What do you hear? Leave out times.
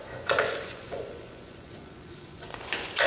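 Light metallic clinks and knocks from a brake caliper being handled and set against its mounting bracket.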